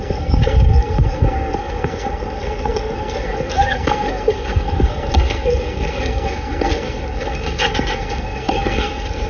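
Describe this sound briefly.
Open-air ambience at a clay tennis court between points: indistinct distant voices, a few isolated sharp taps, and bouts of low rumble from wind on the microphone.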